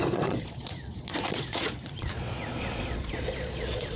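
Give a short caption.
A claw hammer knocking and scraping at the charred, melted plastic remains of a burnt alarm clock on concrete. The knocks are irregular.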